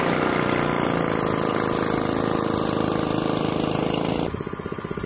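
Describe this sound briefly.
Swamp Runner Mini longtail mudmotor with a 99cc Predator single-cylinder four-stroke engine running on the water, its pitch rising a little under throttle.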